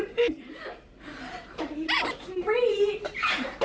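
Young women laughing, with short bits of voice mixed in.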